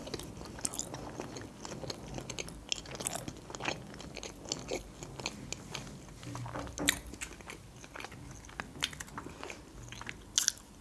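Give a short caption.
A person chewing a mouthful of sushi roll close to the microphone: soft, irregular wet mouth clicks and crunches.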